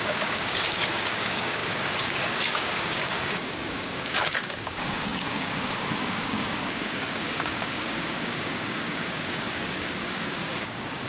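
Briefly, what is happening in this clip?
Steady rain falling, full of small drips and patters.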